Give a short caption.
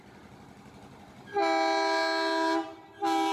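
Indian Railways express train approaching and passing through a station. After a long quiet stretch with a few faint bird chirps.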